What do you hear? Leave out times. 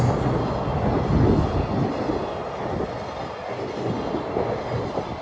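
A long freight train of loaded container flat wagons rolling past close by.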